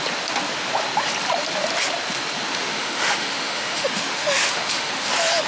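English pointer plunging its muzzle into a metal bucket of water after trout: about five short splashes, with a few brief high whines from the dog in between.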